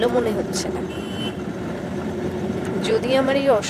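Steady low hum of a car on the move, heard from inside the cabin.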